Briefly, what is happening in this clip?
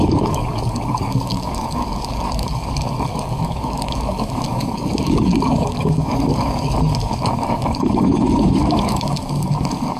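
Underwater recording of water noise.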